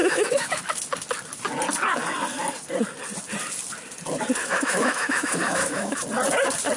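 Dogs playing together: short whines and yips among many quick clicks and scuffs of paws on stone paving.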